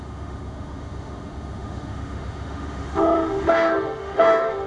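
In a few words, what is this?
train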